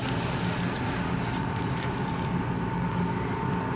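Wire shopping cart rolling on a store floor: a steady rumble and rattle from the wheels and basket, with a faint steady hum underneath.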